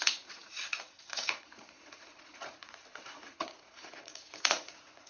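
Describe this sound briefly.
A box of tampons being pried and torn open by hand: irregular crinkling and sharp tearing cracks of the packaging.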